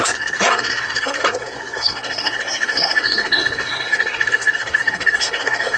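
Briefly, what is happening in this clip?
A heap of straw burning, with scattered small crackles, over a constant high-pitched drone.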